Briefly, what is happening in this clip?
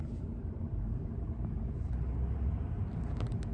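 Steady low rumble of the city around high-rise blocks, typical of distant traffic.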